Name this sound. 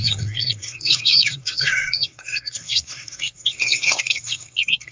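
chick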